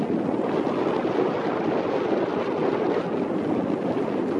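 Steady rushing outdoor noise of wind and water, even throughout with no distinct events.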